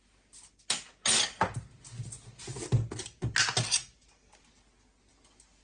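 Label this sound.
kitchen utensils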